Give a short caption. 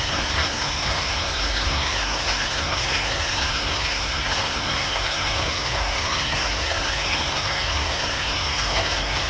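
Steady night-time forest ambience: a continuous high-pitched hum over a constant hiss like rain or running water.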